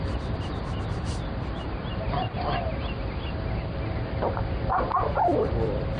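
A small dog barking: a single short call a little after two seconds in, then a quick run of four or five louder barks about four to five and a half seconds in, the last ones falling in pitch. A steady low hiss runs underneath.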